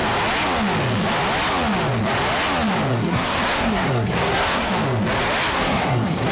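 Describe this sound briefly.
Classic MV Agusta multi-cylinder four-stroke racing engine revved over and over with no load on its paddock stand.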